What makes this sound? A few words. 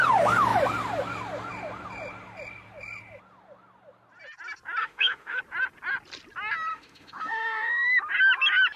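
goose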